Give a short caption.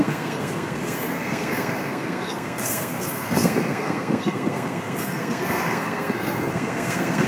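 Intermodal freight train passing at close range: the steel wheels of its trailer-carrying flatcars run along the rail with a steady noise and clack irregularly over the rail joints.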